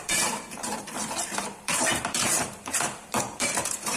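A spatula stirring and scraping a thick beetroot-and-curd mixture around a metal kadai, in a string of irregular scraping strokes.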